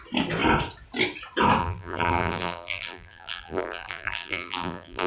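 Domestic pigs grunting in short, rough grunts at irregular intervals, loudest around one and a half seconds in and again near the end.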